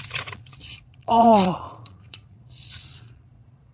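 A sharp crack as a BB gun shot hits a lava lamp's glass globe and breaks it, followed by a brief crackle of glass.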